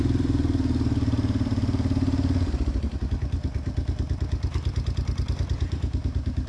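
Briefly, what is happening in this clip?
1992 Yamaha Big Bear 350 ATV's single-cylinder four-stroke engine running.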